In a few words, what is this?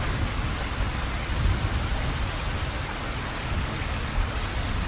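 rain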